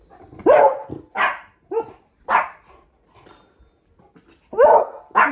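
Pomeranian barking in short sharp barks, about seven in all: a run of four in the first half and a quick burst of three near the end.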